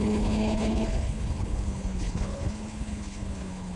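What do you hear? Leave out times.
VW Fun Cup race car's engine heard from onboard at racing speed.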